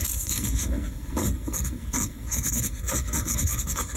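Pencil scratching on paper in a series of short, faint sketching strokes.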